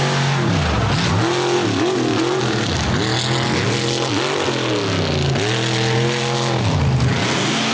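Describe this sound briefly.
Mega mud trucks' big engines revving hard as they race through the mud, the pitch climbing and falling over and over.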